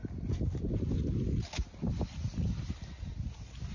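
Irregular low rumble on the microphone, swelling twice, with a few short clicks in the middle, while a wild goat's carcass is turned and its hide worked with a knife.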